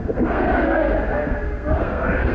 Bradfield, Reading, West Berkshire, UK - Karate Grading (Contacts)
Pair of contact microphones picking up the thuds, squeaks and call and response shouts of those undertaking their karate gradings at Bradfield College. This section was recorded during the set-piece 'katas' following the instruction of the teacher or 'Sensei'. Recorded using a Tascam DR-680 MKII and JRF Audio contact microphones.
1 November 2015, 11:30